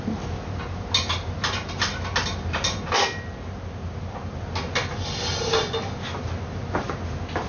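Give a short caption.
Workshop metal clatter as a lift jack and stands are handled and moved on a concrete floor: a series of separate clanks and knocks.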